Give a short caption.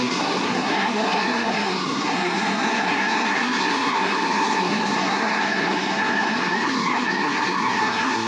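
Pickup truck engines running hard under load while tires spin and squeal on wet pavement in a truck tug-of-war.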